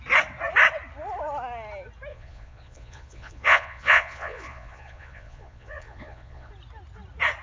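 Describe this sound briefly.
A dog barking in short, sharp bursts, in irregular clusters.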